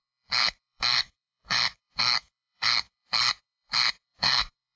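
Corncrake giving its dry, rasping 'crex crex' call: about ten rasps, falling into pairs, a pair a little more than once a second.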